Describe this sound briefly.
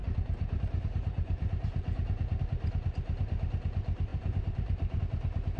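Kawasaki Vulcan 500 motorcycle's parallel-twin engine running as the bike rides along, heard from the handlebars.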